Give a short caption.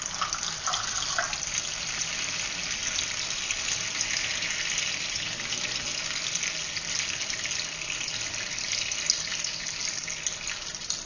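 Water splashing and trickling as 8 ounces are poured as simulated rain onto mulch-covered soil.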